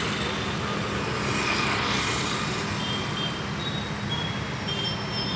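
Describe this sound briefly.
City street traffic: a steady hum of engines and tyres from motorcycles and cars, with several vehicles passing close by.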